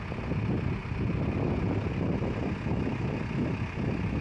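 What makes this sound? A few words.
engine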